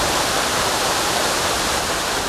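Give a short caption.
Loud, steady rush of a mountain stream's fast-flowing water, as an even hiss.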